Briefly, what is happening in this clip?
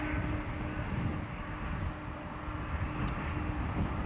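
Boeing 747's four jet engines at takeoff thrust: a deep, steady roar heavy in bass, with a constant hum under it, as the jet lifts off and climbs away.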